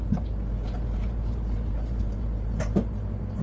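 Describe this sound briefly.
Kitchen knife cutting raw beef on a plastic cutting board, with a few light clicks and knocks.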